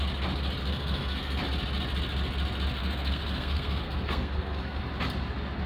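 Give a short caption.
Diesel-electric locomotive engine idling with a steady low throb as it stands on the roundhouse turntable while it is turned.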